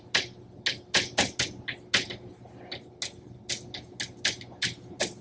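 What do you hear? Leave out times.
Chalk writing on a blackboard.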